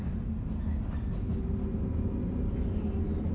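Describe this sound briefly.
Cabin sound of an old local electric train running on the rails: a steady low rumble.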